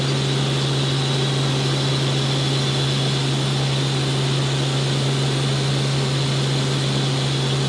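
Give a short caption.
Helicopter in cruise flight heard from inside the cabin: a steady engine and rotor drone with a strong low hum and a faint high whine over an even rush of air.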